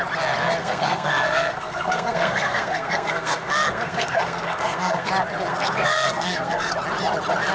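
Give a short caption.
A flock of snow geese calling, a continuous chorus of overlapping honks.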